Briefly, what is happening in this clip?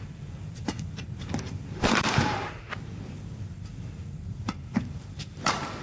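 Badminton rackets striking a shuttlecock: a handful of sharp, separate cracks.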